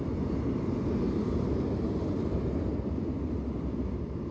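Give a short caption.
Container freight wagons rolling past on the rails.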